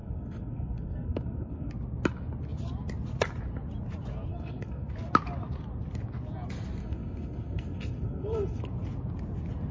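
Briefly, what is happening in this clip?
Pickleball paddles striking the hard plastic ball.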